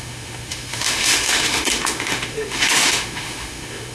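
Clear plastic bag crinkling faintly in short rustles as it is handled, with one louder crinkle about three seconds in.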